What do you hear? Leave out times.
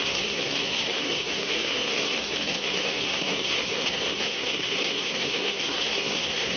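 Heavy rain pouring down in a steady, dense hiss that does not let up.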